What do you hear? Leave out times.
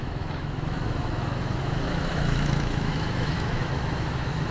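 Motorcycle engine running while riding through city road traffic.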